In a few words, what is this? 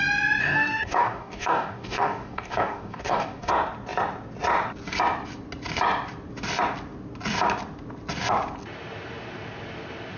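knife chopping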